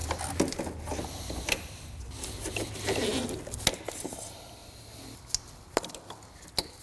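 Plastic wiring-harness connectors clicking and the wire loom rustling as gloved hands unplug the harness and pull it free of the engine, with several sharp clicks spread through. A low hum runs underneath and stops about halfway.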